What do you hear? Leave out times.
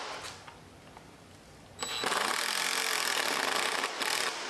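DeWalt cordless driver sinking a long screw through a metal striker plate into a wooden door jamb, in two runs.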